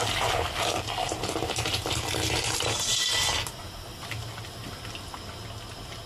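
Hot tamarind and sugar syrup poured from a steel pot through a plastic colander into a bowl: splashing and trickling with light clinks, stopping about three and a half seconds in.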